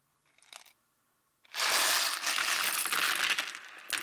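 A handful of plastic Lego Technic pins tipped out and scattered onto a hard tabletop: a loud, dense clatter of many small plastic clicks. It starts about two seconds in after a couple of faint clicks, then thins out slowly.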